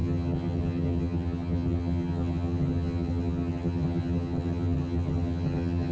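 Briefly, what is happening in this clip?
Steady low outdoor rumble of background noise.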